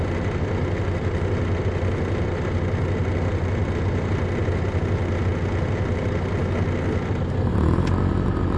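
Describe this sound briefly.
Detroit Diesel Series 60 diesel engine of an MCI D4000 coach, heard on board from the rear seats: idling steadily.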